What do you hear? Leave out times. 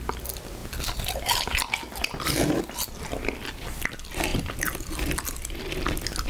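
Peel-off lids being torn back from small plastic dipping-sauce cups, with crinkling, crackling and scraping as the lids and cups are handled.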